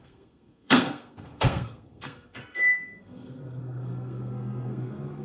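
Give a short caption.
Microwave oven being loaded and started: its door opens and shuts with a few clunks, a single keypad beep sounds, and the oven starts running with a steady hum.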